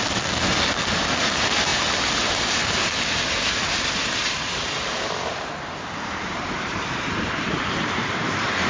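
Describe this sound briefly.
A tram rolling past and away with a low rumble over a steady hiss. The sound fades.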